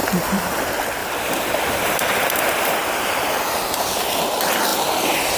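Steady wash of sea waves on the shore, with a sharp click about two seconds in.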